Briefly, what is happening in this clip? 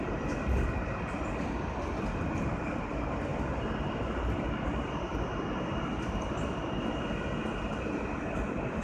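R160A subway train running at speed: a steady rumble of wheels on rail, with a faint high steady whine and scattered sharp clicks.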